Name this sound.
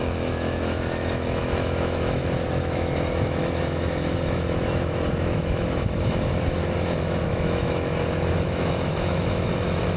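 ATV engine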